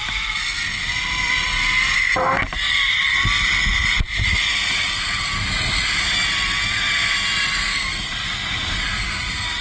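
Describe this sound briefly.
Zipline trolley's pulleys running along the steel cable: a steady whirring rush mixed with wind on the microphone.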